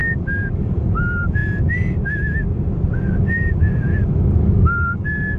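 A tune whistled in short notes, wandering up and down in pitch in quick phrases with brief pauses, over the steady low road noise of a moving car.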